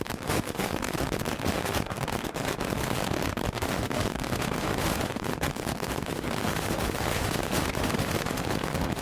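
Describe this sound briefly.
Ford Escort RS1800's fuel-injected BDA four-cylinder engine running hard under load, heard from inside the cockpit and heavily distorted with crackle.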